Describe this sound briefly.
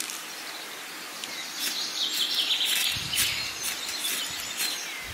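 Songbirds chirping and singing in bursts, over faint clicks and low knocks of small camping gear, a folding stove and a cookpot, being handled on a rock.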